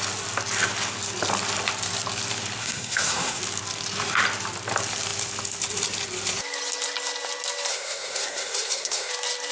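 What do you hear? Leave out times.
A gloved hand mixing shredded radish, carrot and spring onion with chili powder in a plastic basin: soft, irregular wet squishing and rustling of the vegetables and the plastic glove.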